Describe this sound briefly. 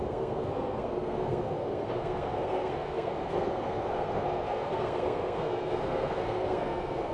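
Metro train running, heard from inside the carriage.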